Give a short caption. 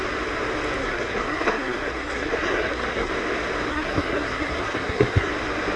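Steady low hiss of room and microphone noise, with a few soft, separate clicks from the computer's mouse and keyboard.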